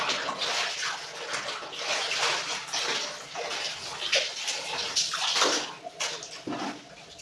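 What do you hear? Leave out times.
Clothes being rinsed by hand in a large tub of water: irregular splashing and sloshing as garments are lifted out, dunked and swished.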